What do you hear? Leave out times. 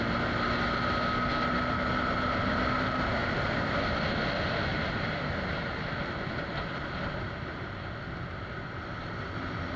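Suzuki Gixxer SF 250's 249 cc single-cylinder engine running at cruising speed under heavy wind and road noise.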